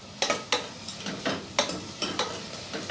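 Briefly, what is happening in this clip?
Sliced onions frying in oil in a steel pot, with a steel spoon clinking and scraping against the pot as they are stirred.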